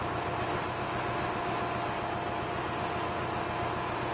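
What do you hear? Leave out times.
Loud, steady engine-room machinery noise: other running diesel machinery and ventilation, an even din with a low rumble and two steady whining tones that do not change.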